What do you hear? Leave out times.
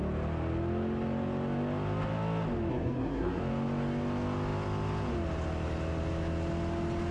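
Cammed Chevy 350 Vortec small-block V8 driven on fuel topped up with 93 octane, a test of whether its spark knock (detonation) has gone.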